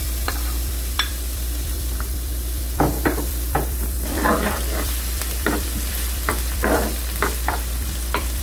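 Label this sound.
chopping and frying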